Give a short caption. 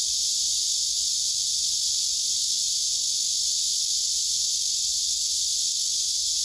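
Cicadas singing in chorus: a dense, steady, high-pitched buzz without breaks.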